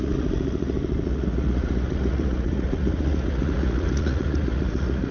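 Yamaha F1ZR's two-stroke single-cylinder engine running steadily under way through its aftermarket exhaust, a fast, even train of firing pulses over a low rumble.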